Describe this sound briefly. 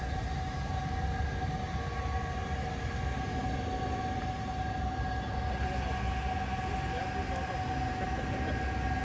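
Historic SBB electric locomotive running: a steady hum over a low rumble.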